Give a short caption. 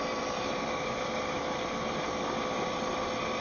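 Steady road and engine noise of a vehicle driving, heard inside the cabin through a dashcam microphone, with a faint constant whine.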